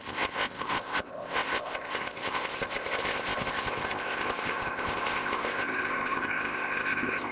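Many glass marbles clacking and rolling down zigzag grooves carved in pine boards: a few separate clacks at first, then a dense rattle that builds into a steady rolling rumble from about two seconds in.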